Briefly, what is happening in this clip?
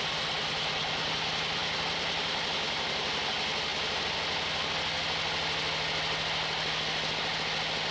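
Band sawmill running steadily as its blade cuts through a large log: a constant machine drone with a strong hiss from the saw.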